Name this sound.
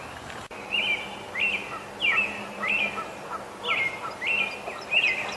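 bird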